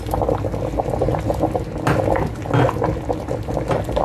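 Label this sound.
boiling pot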